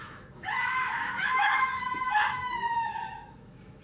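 A dog whining and yelping in a high, wavering pitch, a string of cries with two sharp yelps in the middle, stopping a little before the end.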